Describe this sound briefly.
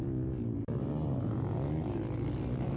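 Motocross dirt-bike engines racing, revving so that their pitch climbs and drops over and over.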